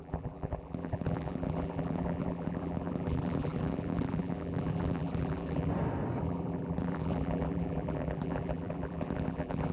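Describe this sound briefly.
Aerial fireworks shells bursting in rapid, overlapping succession.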